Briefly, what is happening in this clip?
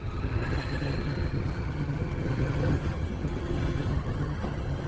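Small Honda motorcycle engine running under way at city speed, its pitch rising and falling a few times with the throttle, under heavy wind rumble on a helmet-mounted microphone.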